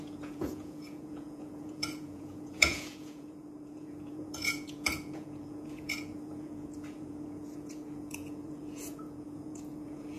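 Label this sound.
cutlery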